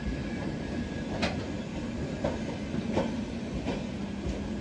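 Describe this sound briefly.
Passenger train coaches rolling past along a platform on arrival: a continuous rumble with the wheels clicking over rail joints.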